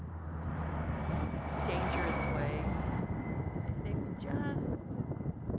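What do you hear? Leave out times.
Wind buffeting the microphone over passing highway traffic.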